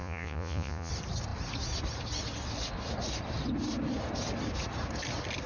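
A fishing pole being drawn back through the hands, with a series of short scraping rubs as its sections slide against hands and clothing.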